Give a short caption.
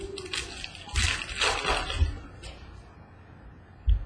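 Baseball trading cards being handled and flicked through by hand.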